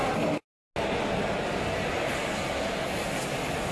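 Ambience of a busy indoor fish market hall: a steady wash of distant, indistinct voices and hall noise. It drops out to dead silence for a moment about half a second in, then carries on as before.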